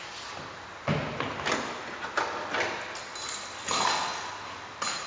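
Handling of a removed car door's window seal strip and trim: a series of light knocks and clicks, with two short, shrill rattles about three and five seconds in.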